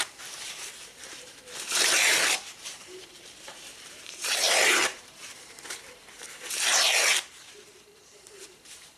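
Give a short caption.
White kitchen paper towel being torn by hand into strips.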